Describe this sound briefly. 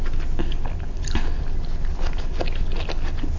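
A boy chewing and biting into chunks of raw watermelon, with many small wet crunches and mouth clicks.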